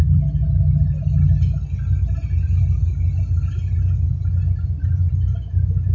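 Steady low rumble of a vehicle travelling at highway speed, heard from inside the cabin.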